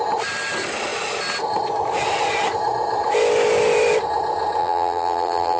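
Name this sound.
RC motor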